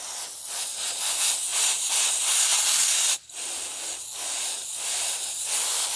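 Canned air duster spraying in a long, steady hiss. It cuts out briefly just before three and a half seconds in, then sprays again.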